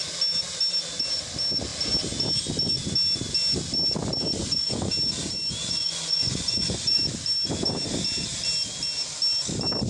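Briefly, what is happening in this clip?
Home-built 700 mm quadcopter's motors and propellers buzzing as it hovers and comes down to land.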